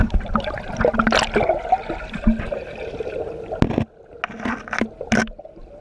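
Creek water heard with the microphone underwater: muffled gurgling and sloshing with many sharp knocks and clicks scattered through it, the gurgling thinning about four seconds in.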